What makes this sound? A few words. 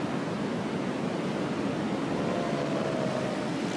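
RC helicopter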